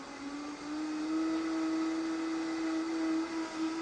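Countertop blender running at high speed, mixing crepe batter after the flour has gone in. Its motor whine rises in pitch over about the first second as it comes up to speed, then holds steady.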